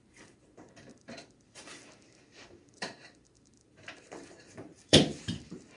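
Foam board and spring clamps being handled on expansion poles: small clicks, taps and rustles, then one sharp clack a little over four and a half seconds in, with a few lighter knocks after it, as the board is pulled off the pole.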